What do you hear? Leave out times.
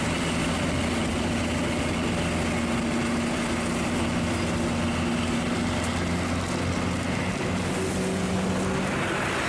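Heavy vehicle engines, buses and trucks, running in slow traffic up a steep climb.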